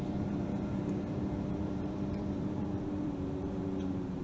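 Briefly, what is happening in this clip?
A MAN NG 363 Lion's City GL articulated city bus under way, heard from inside the passenger cabin: its six-cylinder diesel engine and drivetrain run over tyre and road noise.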